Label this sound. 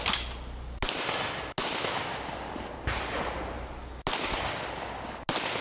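gunshot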